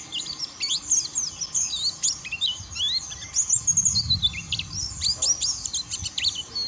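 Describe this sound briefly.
White-eye (pleci) singing its rough, rapid 'ngeriwik' chatter.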